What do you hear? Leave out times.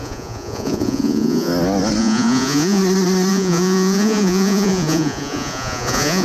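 KTM 150 SX two-stroke single-cylinder engine being ridden hard, its pitch climbing as the throttle is held open.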